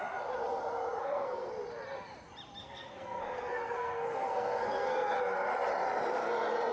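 A troop of mantled howler monkeys howling, long overlapping calls that ease off briefly about a third of the way through and then build again, louder.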